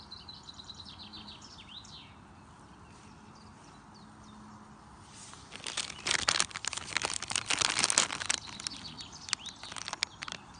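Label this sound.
plastic packet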